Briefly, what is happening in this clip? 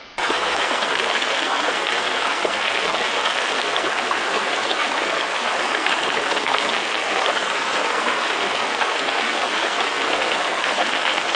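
Flowing water rushing steadily, like a stream or small waterfall.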